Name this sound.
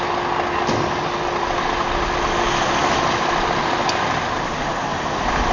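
fire truck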